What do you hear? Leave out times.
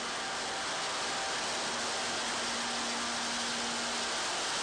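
1951 General Electric C0-C0 diesel-electric locomotive running past close by. Its engine noise is loud and even.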